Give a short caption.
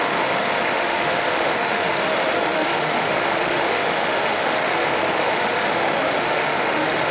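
Steady drone of running machinery.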